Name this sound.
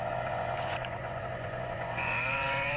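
chainsaw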